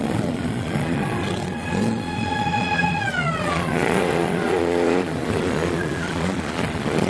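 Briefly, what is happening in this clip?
A column of Harley-Davidson motorcycles rides slowly past, their V-twin engines running together in a dense, steady mix.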